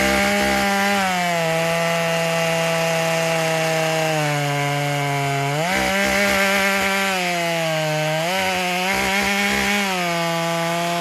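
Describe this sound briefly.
Two-stroke chainsaw cutting through a large white oak log at full throttle. The engine note sags each time the chain bogs under load and climbs again when the cut eases, several times over.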